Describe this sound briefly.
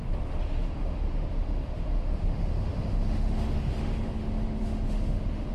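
Interior sound of a Scania N94UD Omnidekka double-decker bus on the move.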